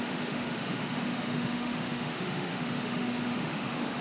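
Ground support machinery beside a jacked-up Airbus A380 running steadily: a broad drone with a constant low hum.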